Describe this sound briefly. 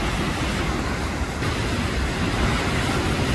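Heavy surf breaking over rocks: a continuous roar of crashing waves and churning white water, rising and easing slightly as the waves come in.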